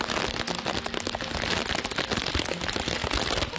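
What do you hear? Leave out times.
Heavy rain pouring down steadily: a dense, even patter of many drops hitting the ground and nearby surfaces.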